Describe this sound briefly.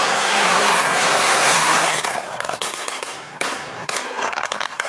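Turbocharged four-cylinder Mitsubishi Lancer Evolution rally cars driven flat out through a bend, the engine revving up and dropping back with each gear change.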